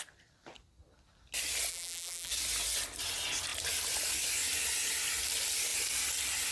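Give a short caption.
Salon backwash-sink hand sprayer running water over a client's hair, rinsing it after the softening stage of a straight perm.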